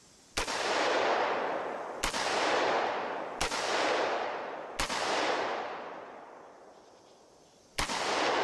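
Five single shots from a short-barrelled AR-15 pistol fired semi-automatically at an uneven pace, four in quick-ish succession and a fifth after a pause of about three seconds. Each sharp crack is followed by a long echo rolling away over a second or two.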